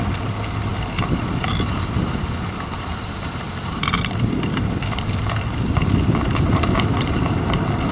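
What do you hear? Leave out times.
Bicycle riding along a paved path.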